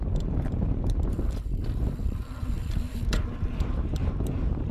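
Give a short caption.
Wind buffeting the microphone of a GoPro mounted on a Diamondback Mission 2 mountain bike while it is ridden over pavement, a loud steady rumble with occasional sharp knocks and rattles from the bike.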